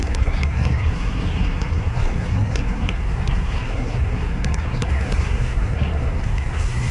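Light raindrops tapping on a plastic rain poncho's hood: scattered, irregular taps over a low steady rumble.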